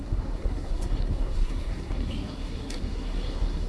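Steady low rumble of a moving car heard from inside the cabin: engine and road noise, with a couple of faint light clicks.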